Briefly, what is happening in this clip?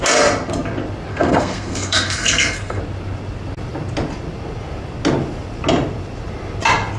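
Steel 3-point quick hitch and its pins being handled on a concrete floor: irregular metallic clanks, clinks and scrapes as the pins are pulled and the frame is lifted and turned over.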